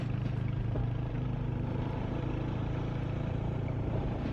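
Royal Enfield Hunter 350's single-cylinder engine running at a steady pitch on the move, over a steady rush of wind and road noise.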